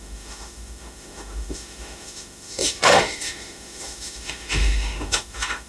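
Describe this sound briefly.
Off-camera handling sounds at a worktable.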